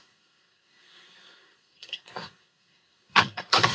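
The plastic frame of a camper-van window blind cassette being handled on a table: a faint scrape about a second in, a few light clicks, then a louder clatter and knock near the end.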